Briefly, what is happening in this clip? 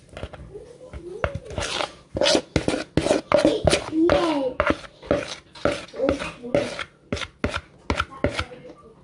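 A kitchen utensil knocking and scraping against a mixing bowl as cake batter is scraped out into a loaf tin.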